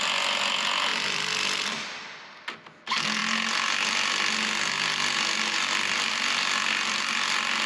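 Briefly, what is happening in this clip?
Cordless impact wrench running lock nuts down onto rear axle brake studs. The nuts have oblong, triangled threads that lock on, so they drag as if stripping.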